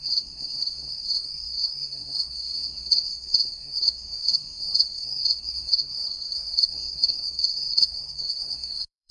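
Cricket chirring: a steady high trill pulsing about twice a second, which cuts off suddenly near the end.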